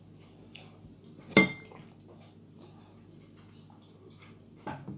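A single sharp clink of tableware about one and a half seconds in, ringing briefly. Two softer knocks follow near the end.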